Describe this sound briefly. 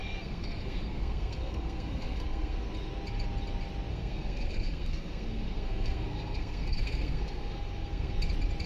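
Volvo B9TL double-decker bus's diesel engine and driveline heard from inside the lower deck on the move.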